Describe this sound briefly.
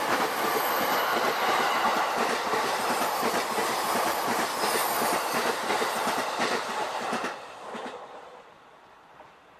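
E231 series commuter electric train passing close by at speed: a steady rush of wheels and running gear, with rapid clickety-clack over rail joints.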